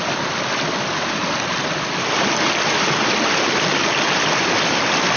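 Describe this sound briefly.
Creek water rushing over rocks in a steady wash.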